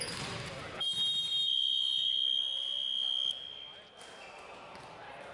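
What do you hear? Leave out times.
Voices chattering and a basketball bouncing in a large hall.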